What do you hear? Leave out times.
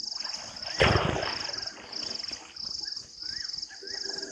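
Night chorus of frogs and insects.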